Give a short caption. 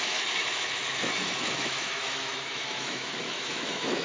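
Freight train boxcars rolling past on steel rails: a steady rushing noise of wheels on rail, with a few scattered clunks.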